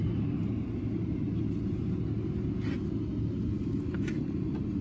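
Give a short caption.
Steady low rumble inside the cabin of a Boeing 777-300ER rolling along the ground, from its engines and wheels, with a couple of faint clicks.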